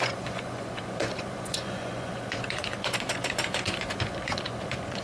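Computer keyboard typing: a few scattered keystrokes with one sharper click about a second in, then a quicker run of keys in the second half.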